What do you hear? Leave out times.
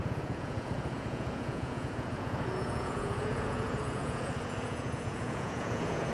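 Motorcycle engine running steadily amid city traffic.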